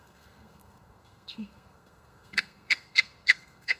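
A person clucking with the tongue to urge a trotting horse on: five short, sharp clicks in quick succession, about three a second, starting about halfway through.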